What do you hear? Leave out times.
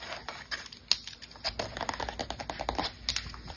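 Long acrylic fingernails tapping and scratching on glossy magazine pages.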